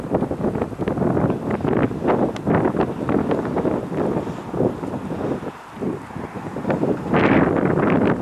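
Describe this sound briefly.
Wind buffeting the microphone in gusts.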